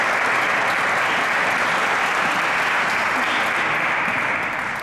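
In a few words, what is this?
applause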